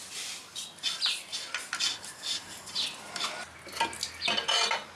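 Metal clinks and scrapes as a screwdriver works the screws of a motorcycle's engine side cover and the cover is worked loose, ending in a louder run of ringing metallic clanks near the end as the cover comes free.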